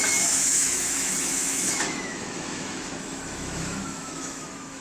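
Pneumatic flat-bed screen printing machine cycling: a sharp hiss of compressed air for about two seconds as the cylinders lift the screen frame, cutting off suddenly, followed by a faint whine that falls in pitch and a brief low rumble.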